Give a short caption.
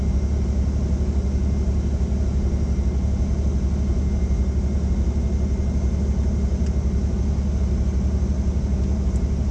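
Helicopter engine and rotor running, a loud, steady low drone with a faint thin high whine over it.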